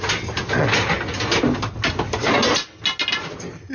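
Cardboard boxes and wooden boards being shifted and dragged, with irregular knocks and scraping; a low hum underneath stops a little before the end.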